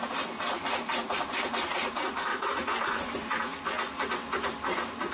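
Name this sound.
screwdriver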